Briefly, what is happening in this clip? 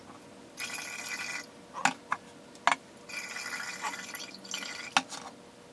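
Cold brew coffee poured from a pitcher into a narrow-mouthed mini keg, gurgling in several pours with short pauses, with a few sharp clicks.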